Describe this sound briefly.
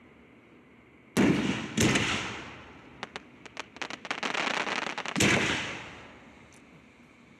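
Aerial fireworks shells bursting in a loud, steady barrage.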